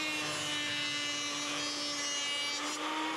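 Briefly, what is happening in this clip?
A handful of sharp metallic knocks and clinks as a pocket knife is worked on a steel block.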